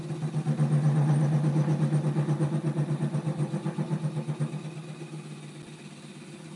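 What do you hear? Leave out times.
A wood lathe spinning a cherry blank at reduced speed while a gouge cuts across its face.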